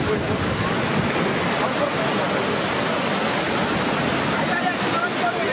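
Sea surf washing in over the shore in a loud, steady rush of water, with faint voices underneath.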